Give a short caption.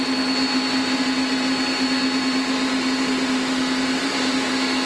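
Jet airliner engines running at taxi power: a steady whine with a strong low hum, slowly growing louder.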